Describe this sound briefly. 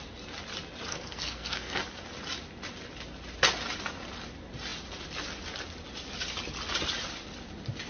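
Thin plastic poly bag crinkling and rustling as it is torn open and comic books are slid out of it by hand, with a few sharper crackles.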